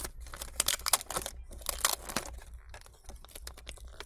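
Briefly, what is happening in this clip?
Black adhesive film being peeled off a laptop motherboard, tearing and crinkling in irregular bursts with short pauses.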